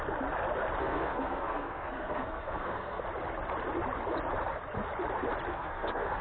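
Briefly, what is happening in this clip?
Stream water rushing and gurgling steadily as the current flows past a pipe lying in the water.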